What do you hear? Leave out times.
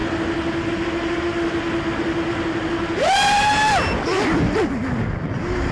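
Eachine Tyro 129 FPV racing quadcopter's motors and propellers, heard from on board with wind rush.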